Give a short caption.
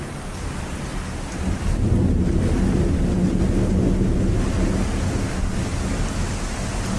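Steady heavy rain in a thunderstorm.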